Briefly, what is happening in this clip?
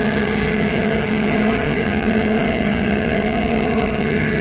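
Stock Yamaha Nytro snowmobile's four-stroke three-cylinder engine running hard under load in deep powder, its pitch repeatedly dipping and climbing back as the throttle is worked.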